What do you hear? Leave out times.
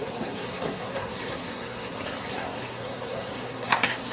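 A kitten batting a small toy ball across a tiled floor: a few sharp taps and clatters.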